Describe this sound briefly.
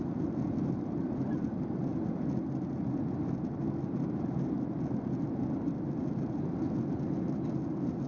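Steady in-flight cabin noise of a Boeing 737-800 heard from a window seat: the low drone of its CFM56-7B turbofan engines mixed with the rush of air along the fuselage, unchanging throughout.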